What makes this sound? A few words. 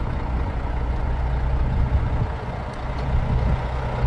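truck engine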